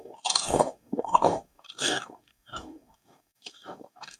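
A person chewing a mouthful of crunchy potato chip: irregular crunches for about two seconds, thinning to a few faint crunches near the end.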